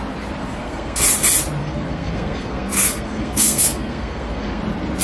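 Aerosol hair-styling spray can sprayed into the hair in several short hissing bursts, some in quick pairs.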